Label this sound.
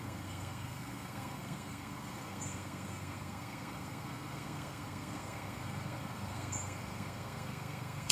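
arrow impact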